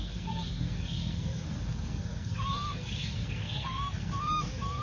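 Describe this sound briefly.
Birds singing.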